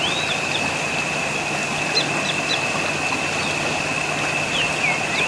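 Rainforest ambience: a steady high-pitched insect drone, with birds calling in swooping whistles at the start and again about four and a half seconds in, a few short chirps in between, and a faint steady low hum underneath.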